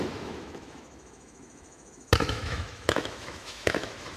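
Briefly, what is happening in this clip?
Pangu Fireworks 'Colorful City' fireworks cake firing shot after shot in quick succession: sharp launch bangs and bursting pops over a constant crackling rush.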